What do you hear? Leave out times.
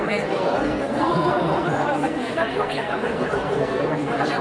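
Many people talking at once in a large room: overlapping conversation with no single voice standing out.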